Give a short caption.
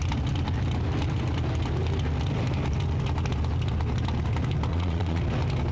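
Chevy V8 in a drag-racing MINI Clubman running at a steady idle, loud and close.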